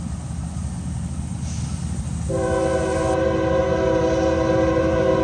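CSX diesel locomotive's air horn sounding one long, steady blast, a chord of several notes, starting about halfway in, over a low rumble.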